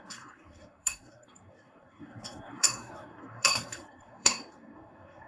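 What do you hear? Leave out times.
Metal spoon clinking against a ceramic bowl of cornflakes and milk as it is scooped through. There are about nine sharp clinks at uneven intervals.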